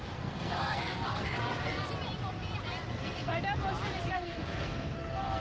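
Voices talking and calling out in short bursts over a steady low rumble.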